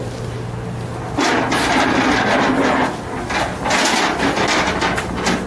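Low wooden bench dragged and set down on concrete paving: a sudden knock, then about a second and a half of scraping, then further shorter scrapes and knocks.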